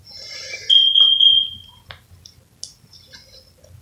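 Plastic action figure and its clip-on wings being handled: soft rustling, then a high squeak about a second long, followed by a few light plastic clicks.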